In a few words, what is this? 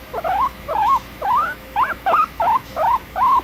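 guinea pig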